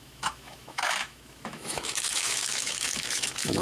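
Small clear plastic parts bag crinkling as it is picked up and handled: a couple of brief rustles, then a steady crackly crinkle for about two seconds.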